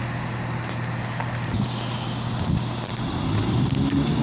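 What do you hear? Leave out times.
Diesel multiple-unit trains running with a steady low engine drone.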